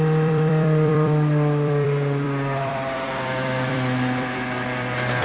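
IDE DVD drive whining as the disc spins at speed, its pitch sliding slowly down as the drive spins down, loud in a cheap, flimsy case that the owner blames for the noise. A short bump near the end.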